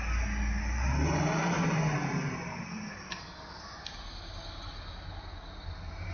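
Heavy diesel machinery on a logging site: a deep engine hum close by for the first second, a brief whooshing rush, then a lower steady engine drone with two sharp clicks.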